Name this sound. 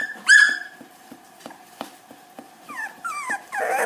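puppy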